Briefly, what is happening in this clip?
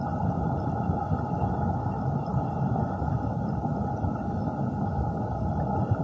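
Steady, muffled rush of stream water heard underwater, mostly low in pitch with the highs dulled.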